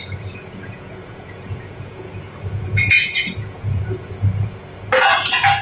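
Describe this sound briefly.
Metal spatula scraping and knocking against a steel kadai while stirring rice and lentils frying in oil.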